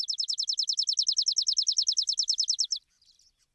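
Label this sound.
animal call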